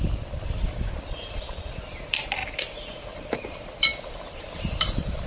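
A few sharp clinks of crockery against a steel cooking pot, two ringing ones about two and two and a half seconds in, then lighter ticks, over a low uneven rumble.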